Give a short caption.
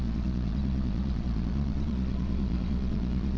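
Ford 8N tractor's four-cylinder flathead gasoline engine running steadily while the tractor drives along, on a newly fitted replacement carburetor that is running well without adjustment.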